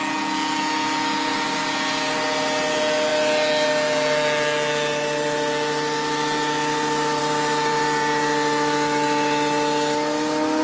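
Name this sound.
thickness planer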